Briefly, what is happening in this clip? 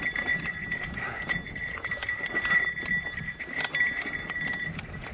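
Mountain bike rolling over a rocky dirt trail: tyre rumble with irregular knocks and rattles as the bike bounces over rocks and ruts. A steady high ringing, like a small bell, runs over it throughout.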